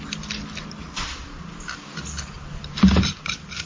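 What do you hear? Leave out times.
Fish being scaled with a knife: a run of small, irregular scraping clicks.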